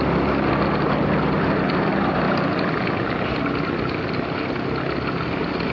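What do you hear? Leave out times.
Steady wind and road rumble picked up by a camera mounted on a bicycle's handlebar while riding uphill, with a few sharp small clicks and rattles from the bike.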